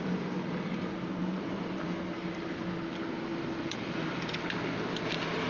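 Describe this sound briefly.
A steady engine hum, like a vehicle going by, slowly growing louder.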